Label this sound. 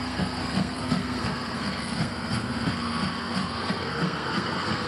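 steam train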